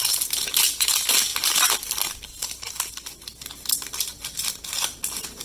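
A foil trading-card pack wrapper (2019-20 Donruss Optic Basketball retail) being torn open and crinkled by hand. The crackling is loudest in the first two seconds, then goes on as quieter crinkling.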